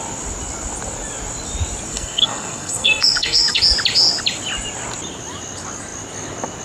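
Tropical rainforest ambience: a steady, high, pulsing insect buzz, with a bird calling a quick run of about six short, high notes about three seconds in.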